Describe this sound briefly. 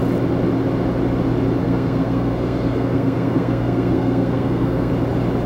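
Steady low hum of commercial kitchen machinery under a light hiss, even throughout, with no bell strikes.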